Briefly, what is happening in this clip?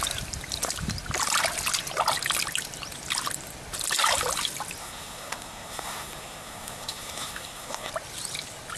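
Hands sloshing and splashing in shallow, grassy water while feeling for fish, with trickling between the splashes. The splashes come in irregular bunches with quieter gaps in between.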